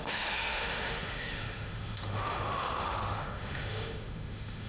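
People breathing hard while doing slow bodyweight squats: two long, audible breaths, with a short click just after the start.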